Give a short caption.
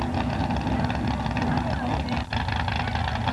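Pickup truck engine idling steadily.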